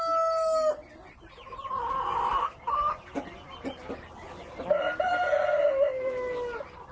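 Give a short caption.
Chickens in a coop.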